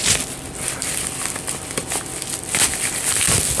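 Plastic bubble wrap being handled and unwrapped, crinkling. The crinkling is soft through the middle and comes as a louder burst near the end.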